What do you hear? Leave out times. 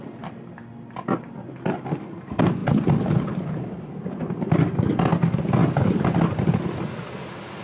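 Fireworks display finale.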